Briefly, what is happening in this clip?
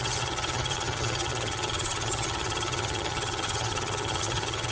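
Steady mechanical hum and whir with a constant low drone and hiss, unchanging across the picture cuts: running noise from the transfer of the silent Super 8 film, not sound from the railway scene.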